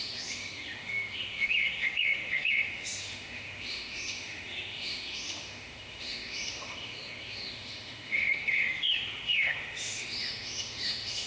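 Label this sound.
birds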